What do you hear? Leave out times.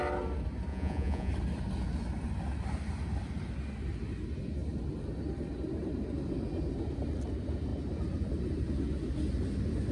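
CSX freight locomotive's air horn, several tones sounding at once, blowing the grade-crossing signal: the tail of a long blast, a long blast, a short one and a final long one. After the horn stops.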